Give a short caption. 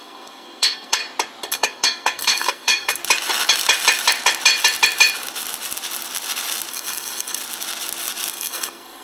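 Electric arc welding on steel flat bar.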